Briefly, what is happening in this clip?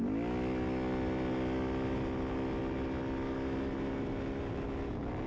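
Can-Am Renegade 1000 ATV's V-twin engine launching from a standstill at full throttle.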